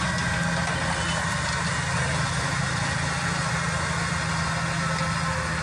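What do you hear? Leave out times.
Case Optum 270 tractor's diesel engine running steadily under load as it pulls a slurry tanker and disc injector through grassland.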